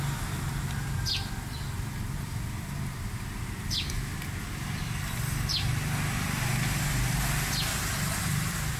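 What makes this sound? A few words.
bird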